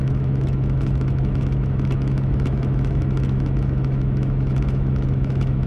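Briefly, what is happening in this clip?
Car driving at highway speed: a steady low engine drone with road noise, even throughout.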